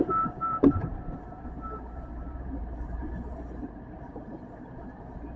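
Steady low hum of a subway train standing at a station platform, heard from the cab, with a thin tone that fades out in the first couple of seconds and a single knock about a second in.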